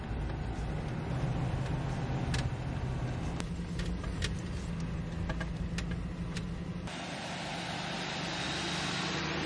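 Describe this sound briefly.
2008 Ford Econoline van driving on a dirt road: steady engine drone and road noise heard from inside the cab, with scattered knocks and rattles.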